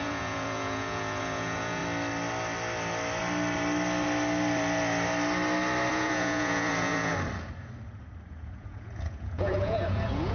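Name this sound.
truck engine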